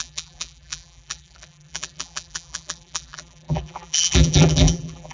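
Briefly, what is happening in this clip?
Craftsman half-inch-drive swivel-head ratchet worked back and forth: repeated runs of quick, fine pawl clicks in short bursts. A few louder knocks of metal being handled fall in between.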